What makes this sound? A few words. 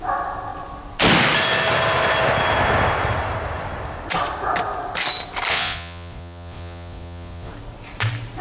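rifle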